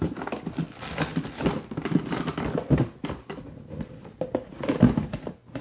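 Plastic bags and plastic containers crinkling and knocking together as a hand rummages through a tub of supplies, in irregular rustles and clicks.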